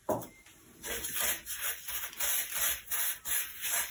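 Wooden spoon scraping and pressing through butter and sugar in a plastic mixing bowl, creaming them by hand. It comes as a run of short, uneven strokes, about two or three a second, starting about a second in.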